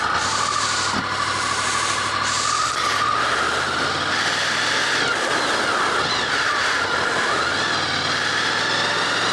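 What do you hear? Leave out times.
Honda VFR800's V4 engine running at low car-park speed, its revs climbing in steps and dropping back several times. Wind noise over the helmet-mounted microphone runs underneath throughout.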